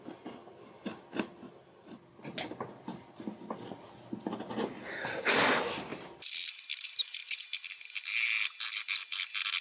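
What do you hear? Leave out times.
Hand chisel and gouge paring and scraping burrs from freshly milled wild cherry.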